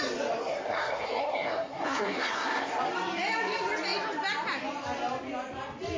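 Many children's voices chattering and calling out over one another in a large indoor room, with no single clear speaker.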